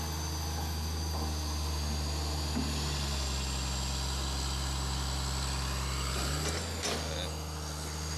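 Diesel engine of a Komatsu hydraulic excavator running steadily as it works, loading sand into a dump truck. The engine note deepens and grows heavier for a few seconds mid-way, and a single sharp knock comes about six and a half seconds in.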